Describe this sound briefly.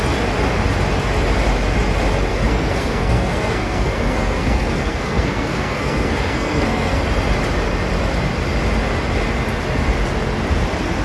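Freight train of autorack cars rolling steadily past: a continuous rumble of steel wheels on the rails, heaviest in the low end.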